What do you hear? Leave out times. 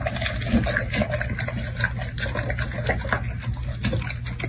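Cane Corso eating wet food from a stainless steel bowl: faint, irregular wet smacking and lapping, with a few sharper clicks now and then.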